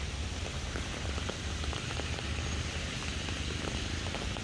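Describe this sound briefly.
Steady rain falling on wet paving and leaves, with many small drop ticks over an even hiss and a low rumble underneath.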